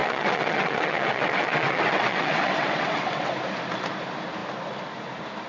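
A 7¼-inch gauge miniature railway passenger train rolling past on its track: a steady rumble of small wheels on the rails with light clicks, fading away as it moves off.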